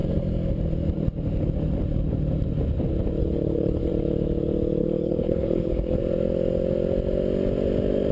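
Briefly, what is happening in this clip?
BMW 650GS motorcycle engine running under way, its revs repeatedly rising and falling as it is ridden through a series of bends, over a steady low rumble of road and wind noise.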